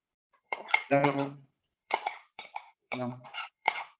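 A man's voice in short, broken fragments coming over a video-call link, too garbled for words to be made out.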